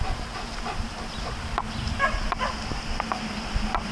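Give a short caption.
A group of dogs playing together.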